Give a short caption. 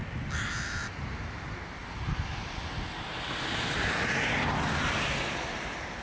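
Rook calling.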